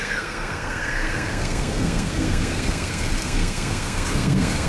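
Rain hiss over a low, uneven rumble on a moving, rain-wet camera. A faint high whistle dips and rises in the first second and a half.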